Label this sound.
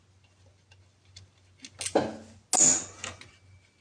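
hand tools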